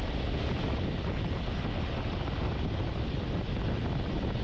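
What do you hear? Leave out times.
Steady wind rush over the microphone, mixed with road and scooter noise, on a Yamaha X-Max 300 scooter being ridden.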